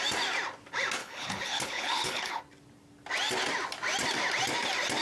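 A small battery-powered toy mechanism clicking and whirring, with a rising-and-falling whir. It runs in bursts and stops briefly about halfway through, then starts again with about four clicks a second.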